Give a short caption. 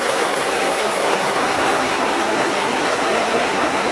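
Steady rush of wind and propeller noise over the onboard camera of an MFD Crosswind Nimbus Pro RC plane in flight, slowly swelling and easing.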